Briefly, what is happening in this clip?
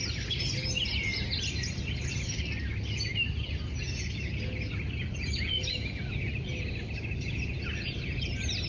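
Small birds chirping and singing, many short calls overlapping throughout, over a steady low hum.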